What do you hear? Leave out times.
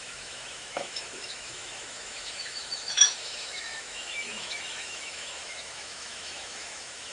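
Outdoor ambience with faint birdsong, broken by a few sharp clinks and knocks of dishes being set down on a floor cloth.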